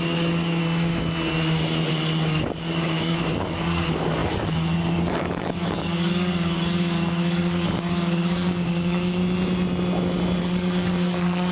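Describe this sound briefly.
Multirotor drone's electric motors and propellers buzzing, heard from the camera on the drone itself.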